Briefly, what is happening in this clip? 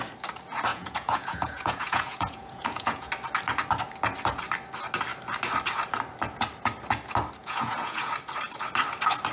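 Metal mixing tool stirring frosting in a metal muffin tin, with quick irregular clicks and scrapes as it knocks against the cup: red and blue food colouring being mixed into vanilla frosting to make purple.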